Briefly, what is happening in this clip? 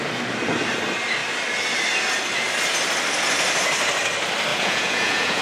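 Double-stack intermodal container cars rolling past: a steady rumble and clatter of steel wheels on rail, with a faint high wheel squeal.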